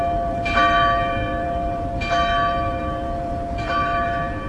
Vorsilska zahrada
Former ambit of the monastery of Ursula. One side is the building of the New Scene National Theater, the other baroque building of the monastery.
The bells from the Ursula Church
March 2011